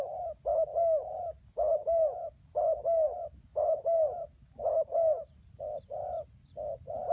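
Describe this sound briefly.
Spotted doves cooing: short, repeated coos in quick succession.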